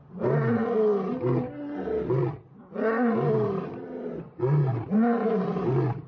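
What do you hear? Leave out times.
Male lion roaring in a long bout.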